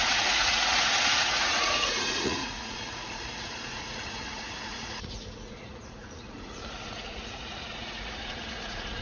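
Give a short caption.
Marinated chicken strips sizzling in oil in a non-stick frying pan.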